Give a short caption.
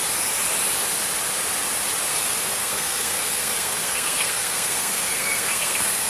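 Small forest waterfall splashing over rocks in a steady rush, with a steady high-pitched hiss over it. A Japanese bush warbler sings faintly a few times through the water noise.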